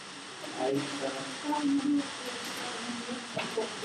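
Indistinct voices in a room, too faint or distant to make out words, with a single sharp click about three and a half seconds in.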